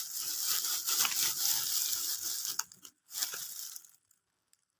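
Deflated latex balloons rustling and crinkling as they are dropped in a heap onto artificial grass. The sound is continuous for about three seconds, comes again in a shorter burst, and stops about four seconds in.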